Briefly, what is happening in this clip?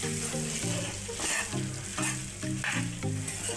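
Leftover cooked rice sizzling in hot oil with fried onions, cumin and green chilli in a kadai, while a spatula stirs and scrapes it against the pan with repeated sharp scrapes and knocks. A soft background tune plays underneath.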